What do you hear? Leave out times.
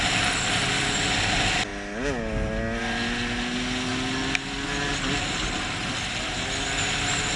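Enduro dirt bike engine pulling hard at speed, under a heavy rush of wind on the helmet-mounted microphone.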